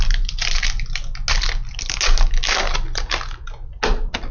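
A stack of trading cards being slid and thumbed through by hand: a quick, irregular run of papery swishes and scrapes as card slides over card.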